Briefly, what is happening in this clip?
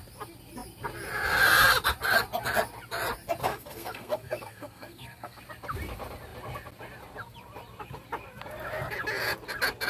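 A small flock of young chickens clucking while they feed.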